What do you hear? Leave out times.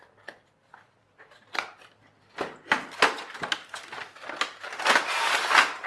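Cardboard toy box and its plastic tray being handled and opened: scattered clicks, taps and scrapes.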